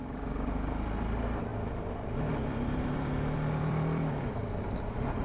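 Motorcycle engine running while riding, its pitch rising about two seconds in, holding, then dropping back a little after four seconds, over steady wind noise.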